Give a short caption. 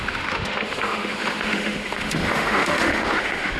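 Mountain bike riding fast down a gravel and dirt trail: wind buffeting the microphone over steady tyre noise on loose stones, with many small clicks and rattles from the bike.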